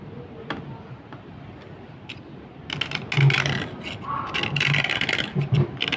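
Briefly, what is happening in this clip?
Small knife blade scraping along the edge of a slate pencil, shaving off powdery slate.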